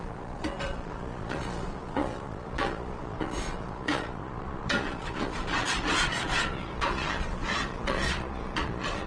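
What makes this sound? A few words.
griddle scraping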